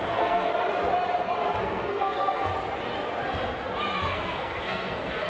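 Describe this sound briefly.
Gym crowd chatter with a basketball bouncing on the hardwood floor.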